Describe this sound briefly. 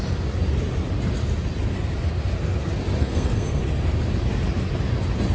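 Freight cars of a manifest train rolling past: a steady heavy rumble with wheels clattering over rail joints.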